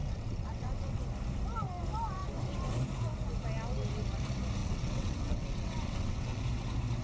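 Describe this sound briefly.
Several vintage car engines idling with a steady low rumble, under scattered distant chatter of voices.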